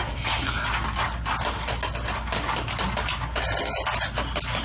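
Crunchy spicy snacks, Flamin' Hot Cheetos and Takis, being chewed, with snack bags crinkling as hands dig into them. A dense crackle of short crunches and rustles, louder for a moment about four seconds in.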